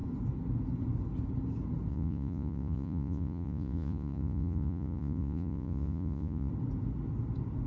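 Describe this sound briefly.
Steady low drone inside a Boeing 737 cabin during the descent to landing: engine and airflow noise heard from a window seat, with no changes in pitch or level.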